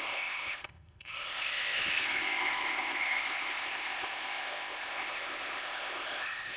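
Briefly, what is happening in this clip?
Cordless 8-inch mini chainsaw's electric motor running as the chain cuts through a thin wooden log.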